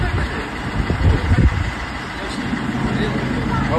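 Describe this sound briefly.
Fire van's engine idling with a steady low rumble.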